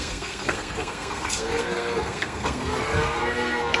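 Cattle mooing: two drawn-out calls, a shorter one about one and a half seconds in and a longer one from about two and a half seconds.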